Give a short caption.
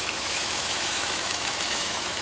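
Beef cubes, vegetables and broth sizzling steadily in a hot cast iron skillet while red wine is poured in.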